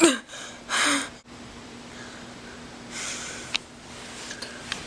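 Two short breathy sounds from a person in the first second and a half, the first sliding down in pitch. Then a steady low hum with a faint rustle and a few small clicks.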